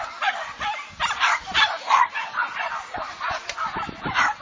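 A dog barking in rapid, excited yips, about two to three barks a second without a break, as it runs an agility course.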